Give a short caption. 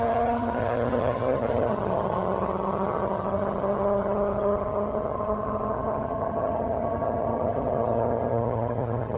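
Two street-race cars, a Honda Civic hatchback and an Integra, launching side by side from a standing start.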